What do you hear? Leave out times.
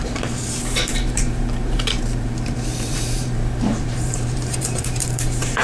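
A Topps Chrome trading card being handled and slid into a clear plastic sleeve and top loader: faint plastic scraping and light clicks.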